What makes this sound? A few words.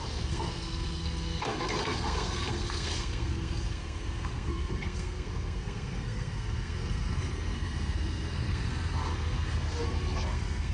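diesel machinery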